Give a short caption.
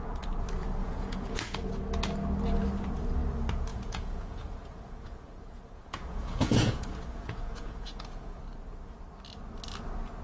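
Handling noise.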